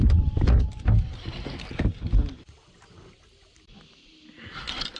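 A run of knocks and thumps from rod and tackle handling against a small fiberglass boat as an angler fights a large fish on a baitcasting reel. Near the end comes a brief splash of water.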